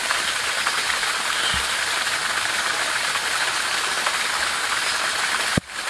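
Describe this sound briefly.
Two jets of water gushing from pipe outlets and splashing onto leaf litter and plants: a steady splashing hiss.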